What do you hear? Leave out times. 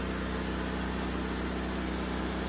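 Honda petrol engine on a portable bandsaw sawmill running steadily under load while the band blade saws lengthwise through a log.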